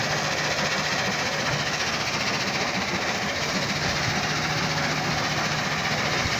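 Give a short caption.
Vertical shaft impact stone crushing plant running: a steady, loud din of crusher and conveyor machinery with a constant low hum underneath.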